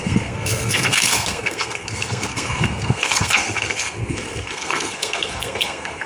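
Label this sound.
paper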